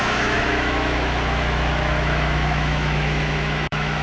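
A steady low hum with faint hiss, with a brief dropout about three and a half seconds in.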